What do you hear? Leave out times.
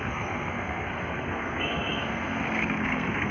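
Heavy diesel engines running steadily under load as a crane tows a stuck, heavily loaded truck.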